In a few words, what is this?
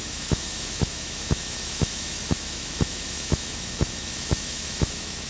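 hum and clicks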